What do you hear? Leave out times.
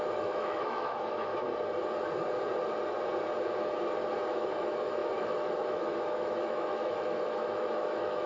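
Steady noisy roar with a steady hum: the soundtrack of a fire-test video of concrete, played over small loudspeakers.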